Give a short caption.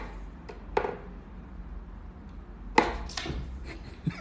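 Wooden knocks and clacks from a wooden whack-a-mole cat toy as its pegs are pushed and its pop-up balls are batted.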